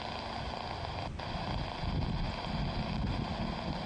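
Boeing 777's twin jet engines humming steadily at low thrust as the airliner taxis, with gusts of wind rumbling on the microphone from about two seconds in.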